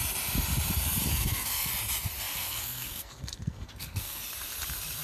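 Aerosol can of glitter spray paint hissing as it sprays onto a plastic go-kart seat, in two long bursts with a short break a little past three seconds in. A few low bumps in the first second and a half.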